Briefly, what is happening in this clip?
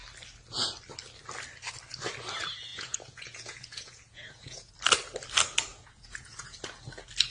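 Dogs chewing crunchy treats.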